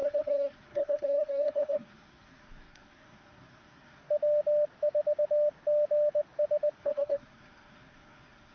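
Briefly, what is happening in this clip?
Morse code beeps from a Recent RS-978 HF transceiver: one steady mid-pitched tone keyed on and off in dots and dashes, in three runs separated by pauses. The long last run spells 'W4GSS GA UR 5NN NC BK', a contact exchange giving the other station a 599 signal report and the North Carolina location.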